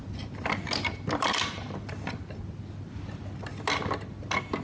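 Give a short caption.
A series of sharp clicks and knocks from wooden and plastic toy train pieces being handled.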